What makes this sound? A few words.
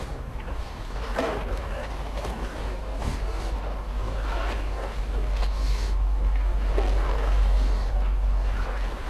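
river water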